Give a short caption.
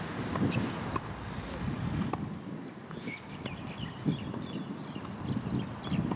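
Tennis balls struck back and forth in a rally on an outdoor hard court.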